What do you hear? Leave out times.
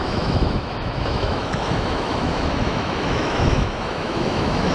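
Whitewater rapids rushing and splashing around a kayak, heard from a camera mounted low on the boat, with water and wind buffeting the microphone in irregular low rumbles.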